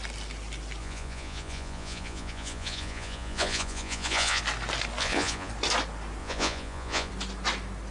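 Footsteps on gravel railway ballast, a person walking at about two steps a second, starting about three and a half seconds in and dying away near the end, over a faint steady hum.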